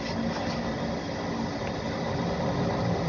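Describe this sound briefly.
Metal lathe running steadily, its motor and gearing giving a steady whine.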